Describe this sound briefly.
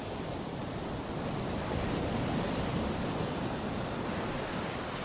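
Sea waves breaking on a pebble beach.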